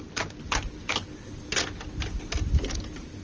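Irregular light clicks and taps, about a dozen over four seconds: handling noise from plastic toy figures and the recording device.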